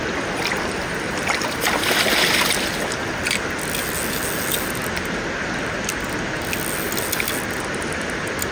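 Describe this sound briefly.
Shallow river flowing steadily over a gravel and stone bed, an even rushing noise.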